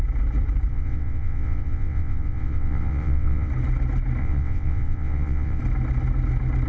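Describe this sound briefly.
Cessna single-engine piston engine and propeller running at low power while taxiing.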